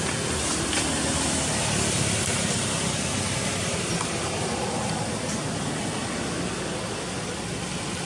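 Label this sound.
vehicle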